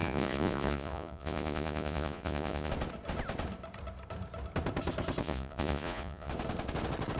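Gunfight: long bursts of rapid automatic gunfire, many shots a second, broken by a few short pauses.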